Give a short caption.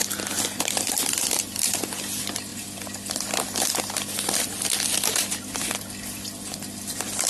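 Newspaper wrapping being crinkled and pulled open by hand, in irregular spells of crackling and rustling with short pauses between.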